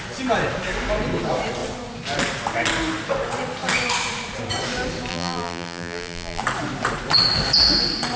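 Table tennis balls clicking sharply off bats and tables in an echoing sports hall, over a background murmur of voices. About seven seconds in, a short high squeak sounds twice.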